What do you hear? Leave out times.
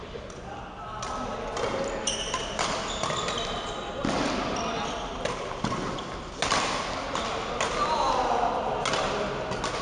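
Badminton rally: rackets striking a shuttlecock again and again, each hit a sharp crack, at irregular intervals.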